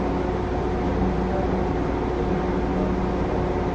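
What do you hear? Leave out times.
Steady hum inside the driver's cab of an electric light rail train under way, with a few held tones over a low rumble.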